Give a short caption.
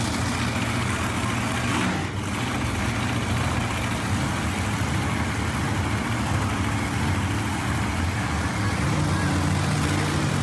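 Monster truck engines running loud, mostly idling, the engine note rising and falling a few times.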